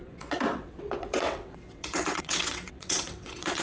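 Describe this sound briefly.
Plastic makeup compacts and bottles clicking and clacking against a clear acrylic organizer as they are set into its compartments and drawers.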